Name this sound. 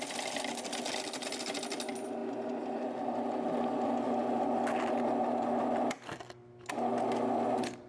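coin counter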